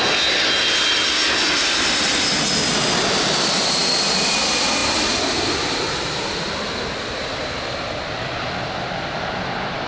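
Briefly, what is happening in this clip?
Airbus A300-600 freighter's two Pratt & Whitney PW4158 turbofan engines on landing approach.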